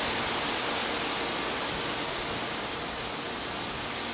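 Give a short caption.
Steady hiss and hum of a stationary 413/455 series electric train's onboard equipment running (fans and auxiliary machinery).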